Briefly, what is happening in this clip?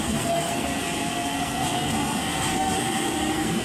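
JR Central 313 series 8500-subseries electric train pulling out past the platform.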